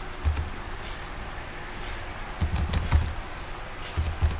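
Computer keyboard being typed on, a password entered in a few short runs of keystrokes with pauses between.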